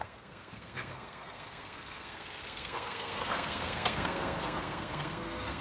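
A motor vehicle's engine running, growing louder from about three seconds in, with a few sharp clicks, the loudest about four seconds in.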